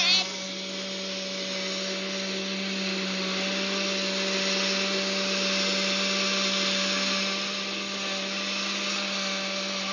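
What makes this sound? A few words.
blender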